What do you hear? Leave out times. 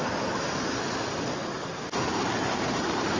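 Steady rushing of a waterfall.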